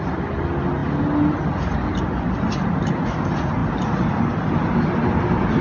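A peeled potato being sliced against the blade of a boti: a few faint, crisp cuts about one and a half to three and a half seconds in. A steady background rumble runs under it all and is the louder sound.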